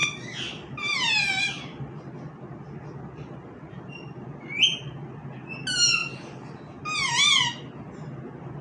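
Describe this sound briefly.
Indian ringneck parakeet giving an irregular string of short whistled calls and chirps that slide in pitch.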